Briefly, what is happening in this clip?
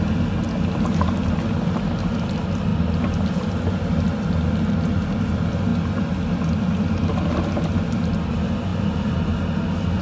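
Coconut-milk sauce with chicken pieces simmering and bubbling in a stainless steel pot, a steady low bubbling.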